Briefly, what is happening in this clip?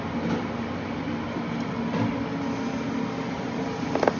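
Steady low mechanical hum with a few light knocks of a knife on a plastic cutting board.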